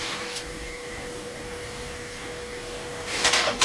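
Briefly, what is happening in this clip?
Hen's eggs being handled and set into the plastic egg-turner tray of an incubator.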